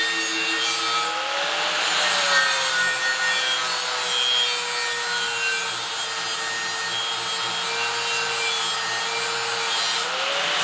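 Metabo angle grinder with a flap disc grinding a bevel into the rim of a steel tube, to prepare the edge for welding. It runs under steady load throughout, and its motor whine rises briefly about one and a half seconds in and again near the end.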